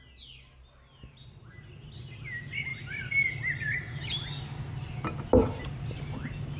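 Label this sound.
birds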